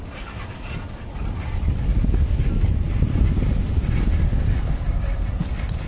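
Wind buffeting the microphone of a camera riding on a moving bicycle, with road noise: a steady low rumble that grows louder about one and a half seconds in.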